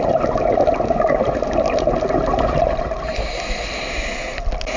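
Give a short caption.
Scuba diver's regulator breathing recorded underwater.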